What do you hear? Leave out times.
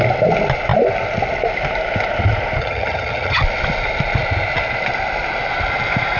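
Muffled underwater water noise with gurgling, broken by sharp clicks and knocks.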